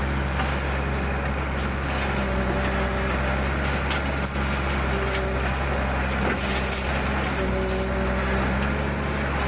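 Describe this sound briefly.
Mitsubishi 120 hydraulic excavator's diesel engine running steadily under working load, with a higher hydraulic whine that rises and drops away again and again as the machine works.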